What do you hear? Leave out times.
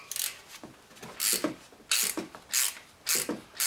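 Socket ratchet backing out a freshly loosened alternator mounting bolt, its pawl clicking on each back-stroke.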